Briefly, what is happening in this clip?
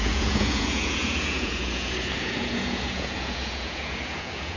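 Steady patter of rain, with a vehicle passing on the wet road.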